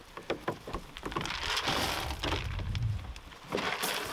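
Hay crackling and rustling in a wooden hay feeder, with scattered knocks and taps on the feeder's wooden rails as goats push in to eat.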